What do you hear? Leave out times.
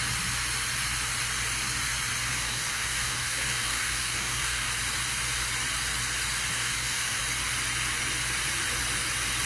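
Water from a pull-down kitchen sprayer pouring steadily into a countertop dishwasher's built-in water tank, a constant splashing hiss.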